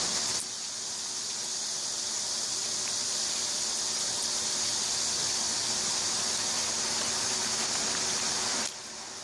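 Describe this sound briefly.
Steady whirring hum of a running fan, with a few light clicks from small carburetor parts and a screwdriver being handled.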